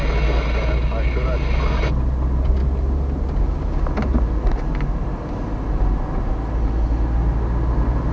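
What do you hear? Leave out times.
Steady low rumble of a car's engine and tyres, heard from inside the cabin while driving slowly. Stretches of indistinct talk come and go several times over it.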